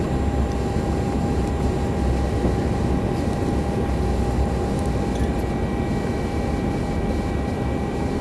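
Jet airliner cabin noise heard from a window seat as the plane moves along the ground: a steady, low rumble of engines and air with a faint steady whine over it.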